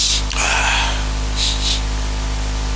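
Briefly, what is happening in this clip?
Steady electrical mains hum through the church's microphone system.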